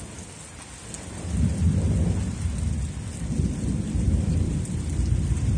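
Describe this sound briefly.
Steady rain falling, with a peal of thunder.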